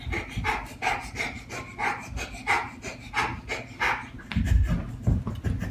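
Rapid, rhythmic panting, about three quick breaths a second, with a few low thuds near the end.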